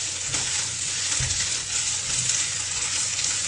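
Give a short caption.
Chopped garlic and onion sizzling in hot oil in a stainless steel pan.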